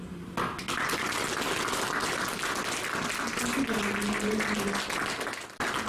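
Audience applauding: dense hand-clapping that starts under half a second in and runs until near the end, with a voice heard briefly through it near the middle.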